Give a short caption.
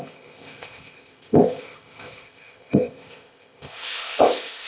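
Wooden rolling pin rolling out a thin round of dough on a countertop.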